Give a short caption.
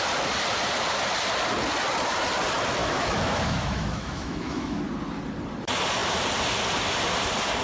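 Jet aircraft engines running on an aircraft carrier's flight deck.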